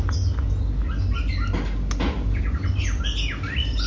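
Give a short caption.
Small birds chirping repeatedly in the background, with a few sharp clicks from a small plastic-and-metal lamp being handled, over a low steady hum.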